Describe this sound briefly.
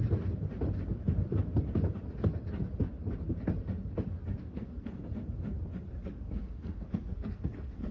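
A Tobu C11 325 steam locomotive hauling 14-series coaches, heard from an open coach window: the train runs with a rhythmic clatter of wheels over the rail joints.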